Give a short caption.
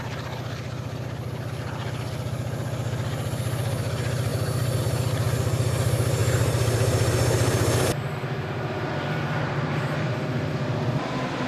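Diesel-electric freight locomotives working under load, a steady deep engine drone that grows louder as the train approaches.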